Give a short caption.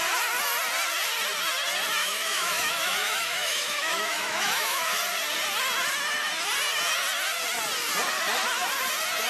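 Several radio-controlled nitro sprint cars' small two-stroke glow engines racing together, their overlapping high-pitched whines rising and falling as they rev up and back off around the oval.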